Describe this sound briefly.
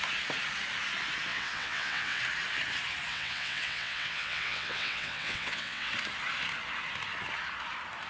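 HO scale model train running on sectional track.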